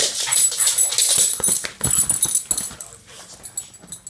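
A small dog making excited play noises while rolling and wriggling about, with scuffling and rubbing. It is loud for about three seconds, then dies down.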